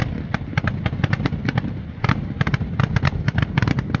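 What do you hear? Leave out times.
Aerial fireworks.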